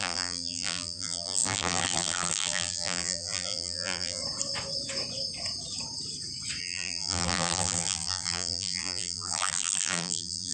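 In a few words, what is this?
water splashing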